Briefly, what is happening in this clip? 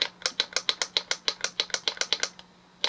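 Small plastic clicks from a Robocar Poli remote-control toy car and its two-button handset as it is driven forward and back.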